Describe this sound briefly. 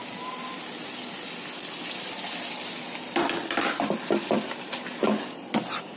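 Rice vermicelli frying in a wok, with a spatula scraping and clacking against the pan as the noodles are tossed.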